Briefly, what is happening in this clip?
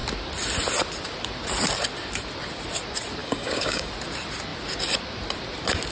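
Knife blade shaving bark off a branch: a run of short, quiet cutting and scraping strokes at an uneven pace.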